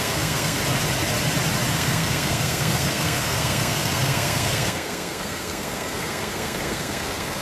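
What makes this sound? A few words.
ambient noise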